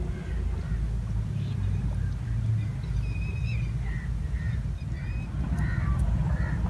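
Birds calling in short, scattered calls over a steady low rumble.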